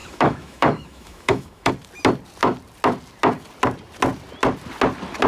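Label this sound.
wooden knocks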